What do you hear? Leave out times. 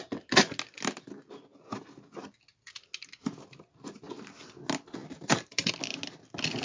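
Cardboard shipping box being cut and torn open with a utility knife: irregular scraping, ripping and sharp taps.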